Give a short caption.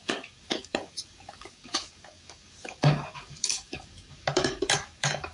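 Small hard plastic toy pieces handled and set down on a wooden table: irregular clicks, taps and light clatter.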